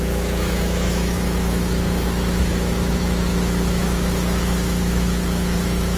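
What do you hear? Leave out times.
Gas-powered pressure washer running steadily: its small engine's constant hum under the hiss of the high-pressure water jet spraying a pickup's hood.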